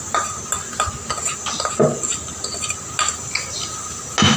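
Metal spoon scraping and clicking against a plastic seasoning container while scooping out ground pepper, in a run of light irregular clicks. A louder clack comes near the end.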